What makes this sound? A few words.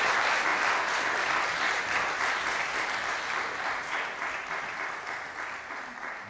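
audience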